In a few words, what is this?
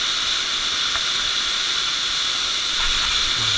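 ocean waves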